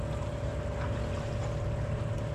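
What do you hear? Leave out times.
Boat engine running steadily.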